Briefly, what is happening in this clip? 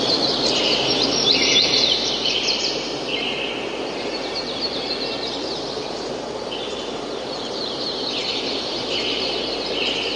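Steady rushing like running water, with a bird singing.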